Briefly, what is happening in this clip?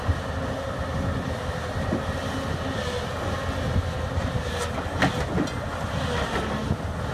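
Case 904B excavator's diesel engine running steadily under working load, with a steady whine, as the machine digs and swings. Scattered sharp clanks and knocks from the bucket working in rubble and dumping into a steel truck bed.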